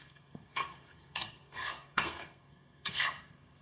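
Metal spoon scraping along a metal kadhai while stirring mushroom and potato sabji in gravy: about six short, irregular scrapes.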